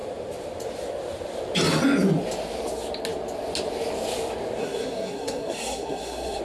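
A person coughs, a short double cough about one and a half seconds in, over a steady low room hum.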